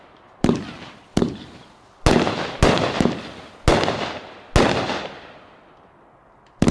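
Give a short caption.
Deadwood consumer firework cake firing its shots one after another: sharp bangs, each trailing off in a fading echo.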